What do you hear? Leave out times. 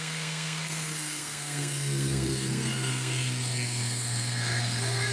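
Angle grinder with a flap disc running steadily.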